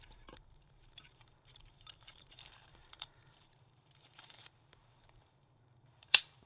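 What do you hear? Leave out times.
Dry split kindling sticks being handled, knocked together and laid over a small newly lit fire, with scattered clicks and light crackling.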